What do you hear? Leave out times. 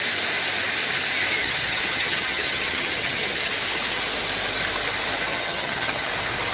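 Small waterfall splashing down a rock face onto stones: a steady rush of falling water.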